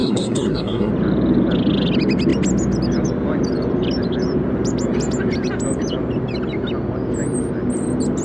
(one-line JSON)
{"title": "Feock, Cornwall, UK - Robin Singing In Trelissick Gardens", "date": "2013-03-04 11:33:00", "description": "A robin came and sat and sang about two feet away from us while we were gathering sounds in Trelissick Garden. It's hard to believe that all of these sounds and pitches come from one tiny bird!", "latitude": "50.22", "longitude": "-5.03", "altitude": "45", "timezone": "Europe/London"}